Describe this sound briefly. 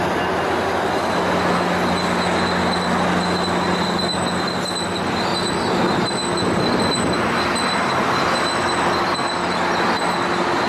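Metrolink bilevel passenger train rolling slowly past on curved track, its steady rumble topped by high-pitched wheel squeal.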